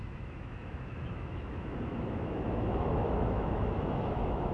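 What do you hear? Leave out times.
A vehicle passing out of sight.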